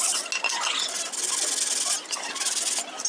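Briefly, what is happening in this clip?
Sandpaper rubbing on wood, hand-sanding in long back-and-forth strokes with short pauses between them.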